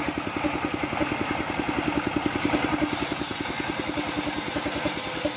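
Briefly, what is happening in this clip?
Portable circular-saw sawmill running, its single-cylinder diesel engine chugging with rapid even pulses while the blade rips lengthwise through a coconut-palm trunk, with a steady whine from the saw.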